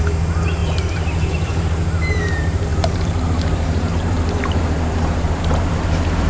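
A motor runs with a steady low hum. A few short bird chirps come in the first half, and a single click about two and a half seconds in.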